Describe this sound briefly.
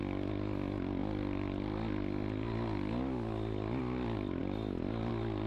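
MRF 140 pit bike's single-cylinder four-stroke engine under way off-road, revving up and dropping back again and again as the throttle is worked.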